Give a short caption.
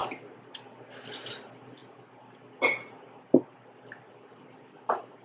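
About half a dozen scattered clicks and taps of metal chopsticks against a nonstick frying pan as noodles are picked up.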